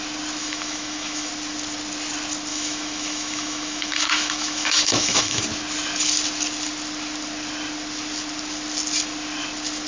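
Jute twine being handled and pressed along the edge of a cardboard frame, with faint rustling and two sharp clicks a little over three and a half and four and a half seconds in, over a steady low hum.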